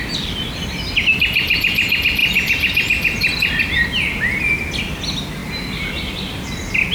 Unnamed Road, Berlin, Germany - Dawn chorus with fox barks, a nightingale, blackbirds and other species
Dawn chorus day.